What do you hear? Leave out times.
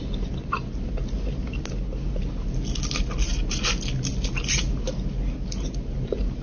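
Cooked shell-on shrimp being peeled by hand and eaten: scattered crackling snaps of shell and chewing, in clusters, over a steady low hum.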